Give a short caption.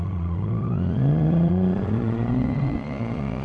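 Triumph Tiger motorcycle's three-cylinder engine running steadily at low revs.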